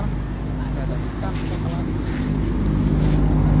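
A motor vehicle engine running steadily close by, its hum growing louder over the last second or so, with faint voices in the background.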